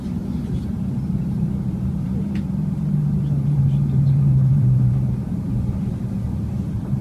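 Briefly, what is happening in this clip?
Cabin noise of a Shinkansen bullet train running into a station: a steady low rumble with a steady hum.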